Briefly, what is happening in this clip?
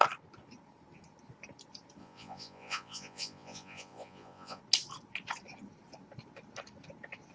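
Close-miked chewing of a burger and French fries: faint, irregular mouth clicks and smacks, a few louder ones now and then.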